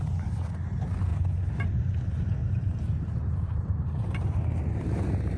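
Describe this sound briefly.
A steady low rumble, with a few sharp taps of steel crowbars striking the ice.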